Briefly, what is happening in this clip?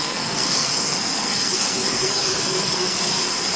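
Forest ambience: a steady high-pitched insect drone.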